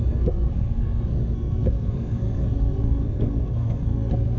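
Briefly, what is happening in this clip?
Steady low rumble on a head-mounted camera's microphone, with a few faint short sounds over it now and then.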